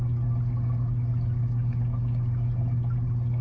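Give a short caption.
Aquarium filter pump running, heard from underwater inside the tank: a loud, steady low hum with a faint, irregular trickle of water over it.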